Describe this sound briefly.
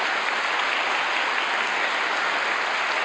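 Audience applauding.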